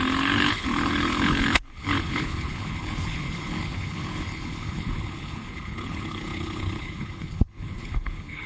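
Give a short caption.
Dirt bike engine being ridden on a trail.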